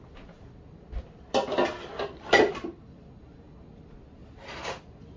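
Kitchen clatter of dishes and pots being handled: a cluster of knocks and clinks about a second and a half to three seconds in, then a short swish near the end.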